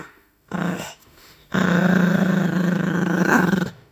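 Yorkshire terrier puppy growling while tugging on a plush toy in a tug-of-war: a short growl about a second in, then one long, steady growl of about two seconds.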